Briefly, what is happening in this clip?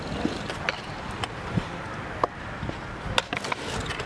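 Stunt scooter wheels rolling on skatepark concrete, with a string of sharp clacks and knocks from the wheels and deck.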